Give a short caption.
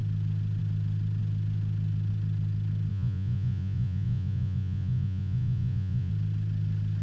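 Land Rover Discovery's engine running at steady low revs, a constant drone that holds the same pitch and level as the vehicle crawls along a rutted dirt track.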